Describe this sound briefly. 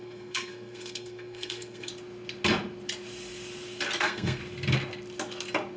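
Kitchen clatter: a stand mixer's metal beater and bowl being handled and cleaned.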